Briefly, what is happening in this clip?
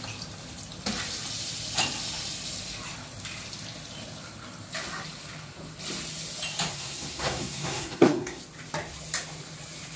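Kitchen tap running steadily into a sink while dishes are washed, with frequent clinks and clatters of plates and glasses being rinsed and set down.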